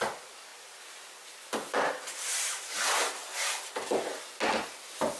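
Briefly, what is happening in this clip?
Cardboard iPad Pro product boxes set down and slid around on a wooden tabletop: several light knocks with scraping rubs between them.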